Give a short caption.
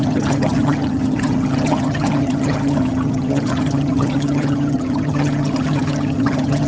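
Small electric trolling motor pushing a kayak, humming steadily.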